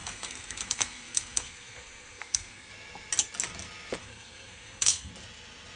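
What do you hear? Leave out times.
K'nex ball machine running: small plastic balls clicking and clattering along plastic track over the steady whir of its battery-driven lift mechanisms.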